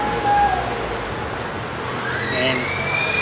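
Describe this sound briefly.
A steady low background hum with no distinct event.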